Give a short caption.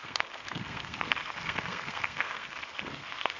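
Mountain bike riding over a gravel and dirt trail: a steady crackling crunch of tyres on loose stones, with scattered clicks and rattles.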